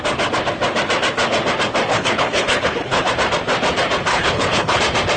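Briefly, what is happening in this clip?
JS-class 2-8-2 steam locomotive working hard up a steep grade with a heavy train of spoil wagons.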